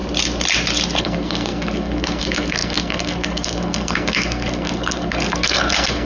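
Foil Pokémon booster-pack wrapper crinkling and crackling in the hands, in scattered irregular crinkles, as the sealed top is picked and torn at by someone struggling to open it.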